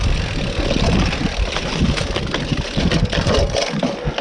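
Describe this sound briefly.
Cyclocross bike riding over a bumpy dirt trail strewn with dry leaves: tyres rolling and crunching through the leaves, with frequent rattles and knocks from the bike over bumps and wind buffeting the microphone.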